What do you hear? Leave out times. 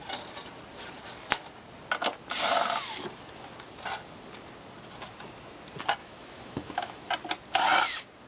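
Sheet-metal parts of an HVAC evaporator coil clattering and scraping as they are handled.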